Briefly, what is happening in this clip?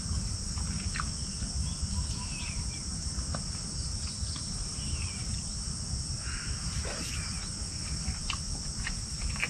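Steady high-pitched drone of an insect chorus, with scattered light clicks of a metal spoon against a plate and a few brief chirps.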